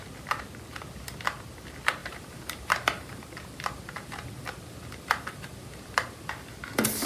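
Keys of a small plastic pocket calculator being pressed while adding up a column of figures: a run of light, irregular clicks, about one or two a second.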